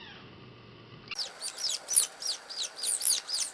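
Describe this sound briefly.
Very young kitten meowing while being wiped with a damp cloth. A few faint, falling meows come first.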